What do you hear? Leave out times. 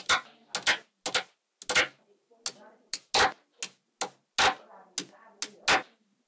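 Small neodymium magnetic balls clicking and snapping together as strips of balls are pressed onto a magnetic-ball structure, a rapid, irregular run of sharp clicks.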